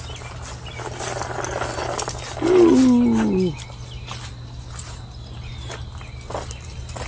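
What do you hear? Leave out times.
Footsteps crunching and rustling through dry fallen leaves in a steady walking rhythm.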